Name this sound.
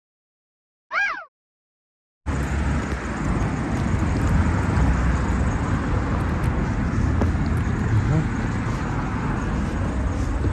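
room ambience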